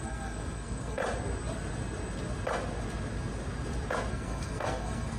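Drumline stick clicks counting off the band's next entrance: two slow clicks, then four quicker ones about 0.7 s apart, over a low stadium background.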